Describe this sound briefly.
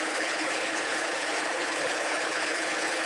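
Milling machine running with a drill chuck in its spindle, drilling a small hole in a steel part: a steady mechanical run with a fixed gear whine.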